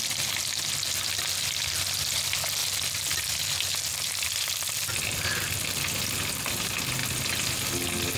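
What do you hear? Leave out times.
Pieces of stingray fish frying in oil in a clay pot, a steady sizzle full of small crackles.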